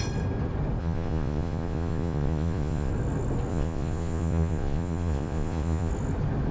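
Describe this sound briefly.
TEM2 diesel shunting locomotive running under way with a train of empty open wagons: a steady low engine rumble.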